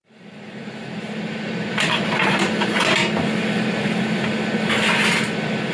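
Steady hum of a running kitchen oven, with a few sharp clicks and clatters about one and a half to two and a half seconds in and a scraping rustle about four and a half seconds in as the oven is opened and the glass baking dish on its metal tray is handled.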